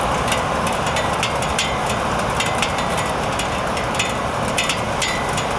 Apartment Rooftop, Raindrops making ping sound
저녁 아파트 옥상, 빗방울이 난간에 떨어지는 소리
서울, 대한민국, 11 August 2019